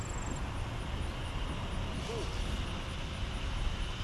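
Wind buffeting the microphone, a steady low rumble that flickers rapidly, with a faint short note about two seconds in.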